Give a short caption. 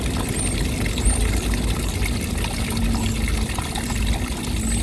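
Small garden rock waterfall: a thin stream of water trickling and splashing steadily over stones into a shallow pool.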